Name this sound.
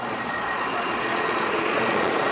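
bus engine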